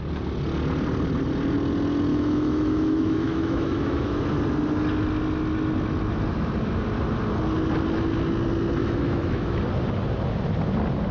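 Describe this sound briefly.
A KXD Pro Lemon S 125 cc ATV's single-cylinder four-stroke engine, heard from on board while riding. Its pitch rises and falls with the throttle.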